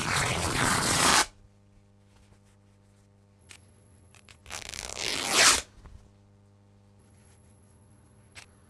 Tearing Corduroy Shirt
My favourite purple cord shirt wore out so I wanted to give it a proper send off! Long and short rips, various sounds until it became unrecognisable
short, clothes, ripping, cloth, fabric